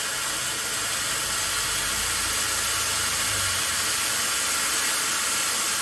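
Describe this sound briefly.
Silver jumbo ground-fountain firework burning with a steady rushing hiss of sparks.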